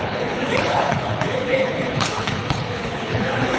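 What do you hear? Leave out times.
Balls striking the hardwood floor of a large indoor sports hall: about a dozen sharp, irregularly spaced knocks that ring in the hall, over indistinct voices of players.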